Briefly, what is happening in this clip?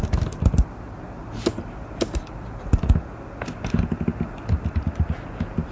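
Computer keyboard being typed on in short, irregular bursts of keystrokes with pauses between.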